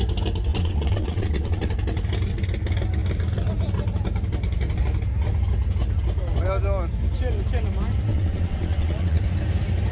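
Steady low rumble of several car engines idling close by, with a person's voice calling out briefly about six and a half seconds in.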